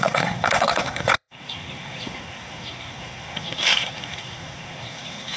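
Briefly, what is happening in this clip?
A mullet flapping inside a hand-held plastic bottle trap.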